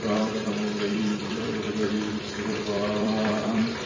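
Milk draining off the abhishekam board in a thin stream into a steel basin, trickling and splashing steadily, under a voice chanting on one steady pitch with short pauses.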